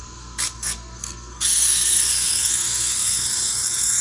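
Rust-Oleum Frosted Glass aerosol spray can: a few light clicks, then the spray starts about one and a half seconds in and hisses steadily as a coat goes onto a glass pane.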